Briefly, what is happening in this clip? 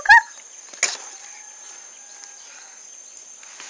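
A child blowing a plastic toy whistle.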